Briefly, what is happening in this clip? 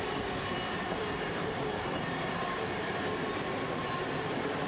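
A long train of circus passenger coaches rolling past close by, steel wheels running on the rails in a loud, steady rush.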